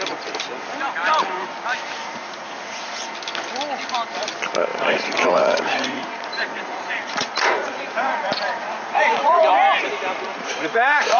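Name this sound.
voices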